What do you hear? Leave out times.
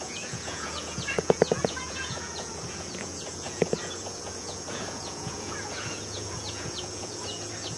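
Spatula stirring thick ube cake batter in a bowl: scraping and light tapping against the bowl over a steady hiss, with a few short clusters of quick knocks.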